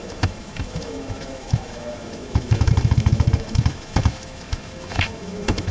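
Typing on a computer keyboard: a few scattered key clicks, then a quick run of keystrokes about two and a half seconds in, followed by a handful of single key presses.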